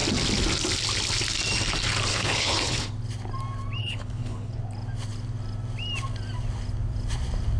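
Film soundtrack ambience: a steady rushing noise that cuts off about three seconds in, then quiet with two short faint chirps about two seconds apart over a low steady hum.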